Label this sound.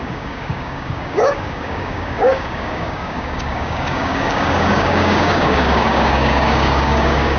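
dog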